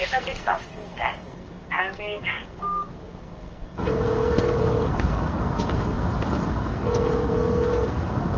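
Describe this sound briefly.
Telephone ringback tone heard through a phone handset.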